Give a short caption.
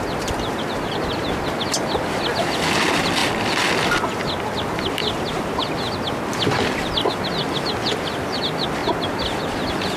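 Chickens chirping: a near-continuous run of short, high chirps.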